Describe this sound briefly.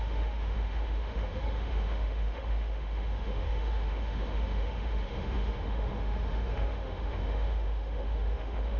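Steady road and drivetrain noise from beneath a moving vehicle's front solid axle, with a heavy low rumble.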